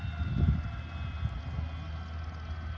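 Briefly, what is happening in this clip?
Bell UH-1D Huey winding down on the ground after shutdown: its turbine whine falls slowly and steadily in pitch while the slowing main rotor keeps up a low rumble.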